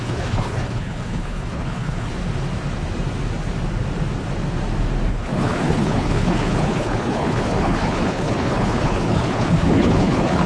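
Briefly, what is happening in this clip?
Large ro-ro ferry moving close by: a steady low rumble with water rushing and churning along the hull from its bow wave, and wind buffeting the microphone. The mix changes abruptly a few times.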